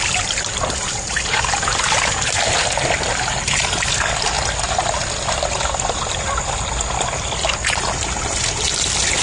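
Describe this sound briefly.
Water trickling and splashing over stones, with many small clicks and splashes.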